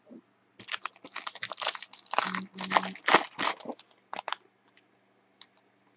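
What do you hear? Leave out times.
Foil wrapper of a Panini NBA trading-card pack being torn open and crinkled by hand: a few light clicks.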